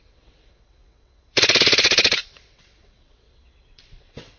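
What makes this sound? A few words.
airsoft gun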